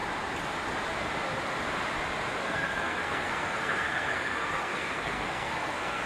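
Rain falling on a corrugated metal-sheet roof, heard from inside the large hall beneath it as a steady, even hiss.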